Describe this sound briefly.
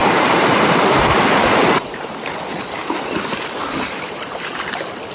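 Shallow river rushing over rocks, a steady loud wash of water.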